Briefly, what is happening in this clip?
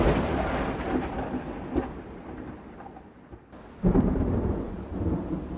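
Two rolls of thunder over a steady hiss of rain.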